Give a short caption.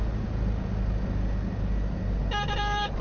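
Britten-Norman BN-2B Islander's twin piston engines and propellers running at low power while the aircraft taxis, heard from inside the cabin as a steady low drone.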